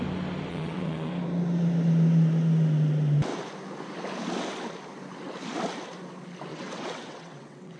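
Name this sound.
motorboat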